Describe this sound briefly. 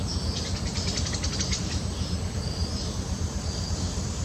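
Outdoor ambience of birds chirping and insects buzzing: many short high chirps, denser in the first two-thirds, over a steady low rumble.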